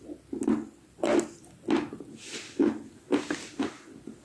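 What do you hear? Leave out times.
Close-up chewing and lip smacks from a mouthful of runny white chocolate mixture, heard as a string of short wet clicks.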